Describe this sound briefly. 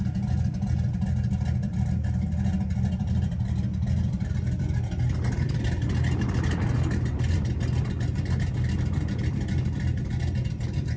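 Chevrolet Silverado's LS V8, fitted with a Brian Tooley Racing Truck Norris camshaft and breathing through a Flowmaster 10 series muffler, idling with a lopey idle that has been tuned smoother, not choppy.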